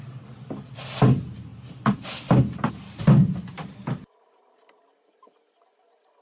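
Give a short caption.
Handling noise.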